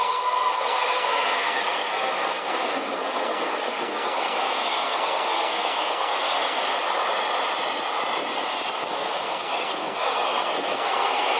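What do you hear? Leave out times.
JR Freight EF210 electric locomotive and its train of container flat wagons passing through without stopping: a loud, steady rumble with the clickety-clack of wheels over the rail joints.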